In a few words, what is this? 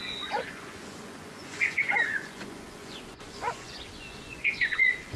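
rooster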